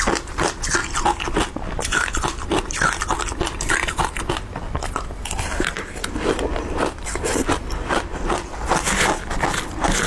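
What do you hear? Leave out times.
Close-miked crunching and chewing of shaved ice, a rapid, irregular run of crisp crunches that goes on throughout.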